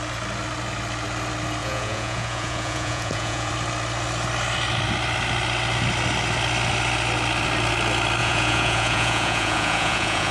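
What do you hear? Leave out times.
Tractor diesel engine running steadily under load while pulling a tine cultivator through dry soil. It grows louder as the tractor comes close by.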